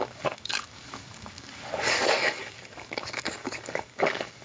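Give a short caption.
Close-miked eating sounds: a man biting and chewing curry-soaked fried food.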